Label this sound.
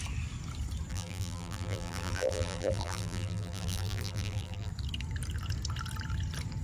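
water drip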